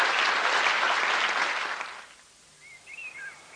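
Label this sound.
applause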